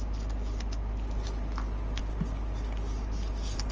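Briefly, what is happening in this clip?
Trading cards and their packaging being handled out of view: scattered faint clicks and light rustles over a steady low hum.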